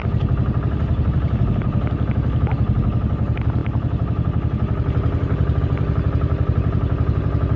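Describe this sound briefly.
Small motorized fishing boat's engine running steadily at constant speed, with a fast, even firing beat.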